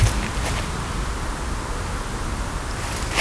Sound effects > Human sounds and actions
walking run
Running in the forest
fast, forest, running, walk, walking